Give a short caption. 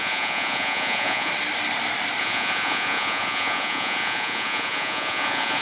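Multi-spindle CNC router cutting a wood-grain laminated panel: a steady spindle whine and cutting noise over the rush of dust extraction, with short high tones coming and going as the cutter works.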